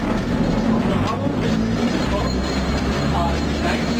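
Electric interurban car Sheboygan Light, Power & Railway 26 under way, a steady low running sound of its motors and wheels on the rails, with people talking faintly in the background.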